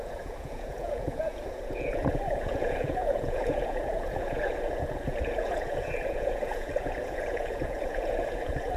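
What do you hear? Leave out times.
Muffled underwater churning and bubbling of pool water stirred by people running in place.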